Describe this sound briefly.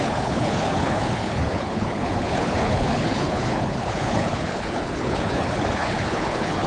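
Rough sea surging and foaming against rocks in a narrow cove, a continuous rushing wash, with wind buffeting the microphone.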